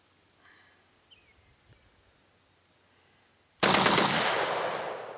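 Full-auto Saiga 12-gauge shotgun firing a short, rapid burst of several shots about three and a half seconds in. The report echoes and fades away over the next two seconds.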